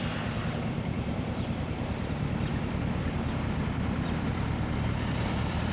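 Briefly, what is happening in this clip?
Steady low hum of motor vehicle engines, as from nearby road traffic, under a constant rushing background noise; no duck calls are heard.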